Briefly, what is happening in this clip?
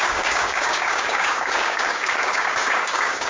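Audience applauding.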